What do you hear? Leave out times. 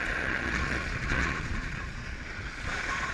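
Fanatic FreeWave 76 windsurf board skimming over chop: a continuous rush of water and spray along the hull that swells and eases as the board meets the waves.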